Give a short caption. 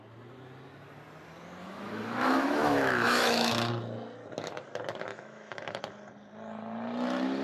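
Loud sports-car exhaust, chiefly the twin-turbo V8 of a widebody BMW 650i Gran Coupé: several hard pulls where the engine revs up and drops off, with sharp exhaust pops and crackles between them.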